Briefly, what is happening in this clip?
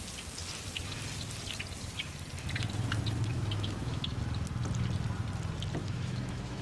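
Batter-coated banana fritters deep-frying in a wok of hot oil.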